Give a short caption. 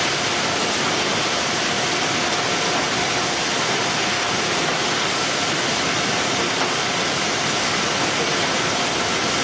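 Steady machinery noise of a running box palletizing line: an even, unbroken hiss with a faint steady whine, and no separate clunks or strokes standing out.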